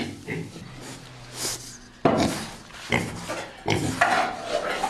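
Farm animal sounds: several short, irregular calls and breaths, one after another.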